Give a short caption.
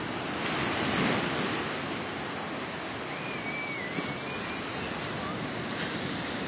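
Small waves breaking and washing up a sandy beach.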